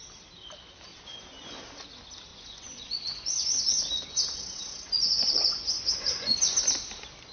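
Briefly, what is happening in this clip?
A songbird singing loud, fast, high trills in two spells.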